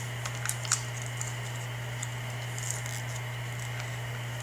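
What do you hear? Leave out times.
Scattered light clicks and crinkles as a small plastic MRE apple jelly packet is handled and worked at, hard to open.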